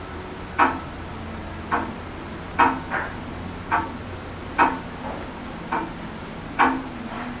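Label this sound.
grandfather clock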